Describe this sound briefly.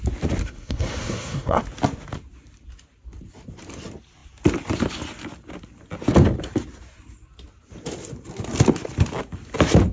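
Cardboard shipping boxes being handled: scraping and rustling of cardboard with sharp knocks as the boxes are shifted and set down. It comes in bursts with short pauses between.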